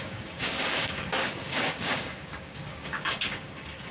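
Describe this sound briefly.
Scattered crackles and knocks from a wood fire in a clay stove as it is tended.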